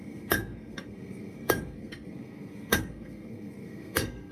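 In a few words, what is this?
hammer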